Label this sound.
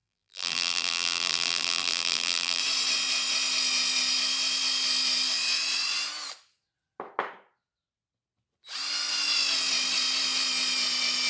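power drill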